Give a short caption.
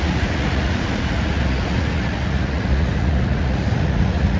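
Steady road traffic noise from passing cars on city streets.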